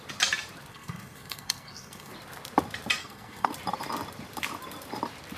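Irregular clinks and light knocks of kitchen utensils: a stone pestle worked in a stone mortar of dipping sauce, and chopsticks against a bowl.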